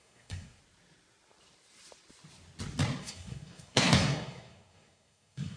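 A few thuds of bodies and feet on tatami mats as an aikido partner is thrown in kotegaeshi, the loudest a breakfall onto the mat about three and a half seconds in, echoing in the hall. A last softer thud comes near the end.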